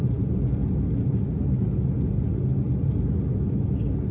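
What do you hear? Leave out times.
Steady, deep cabin noise of an Embraer E175 jet in its climb after takeoff: the GE CF34 turbofan engines and rushing air heard from a seat over the wing.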